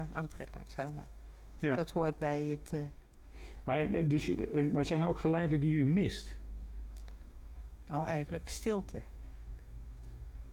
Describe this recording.
Antoinette praat over de molen en de geluiden van de Stevenshof, talk with inhabitant about the sounds of the Stevenshof